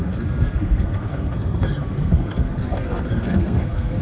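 Wind buffeting the microphone over water, with a few faint, short, high-pitched sounds scattered through it.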